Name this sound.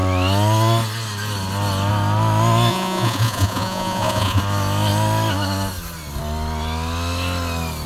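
brush cutter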